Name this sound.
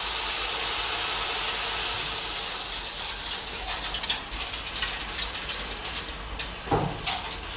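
dump truck load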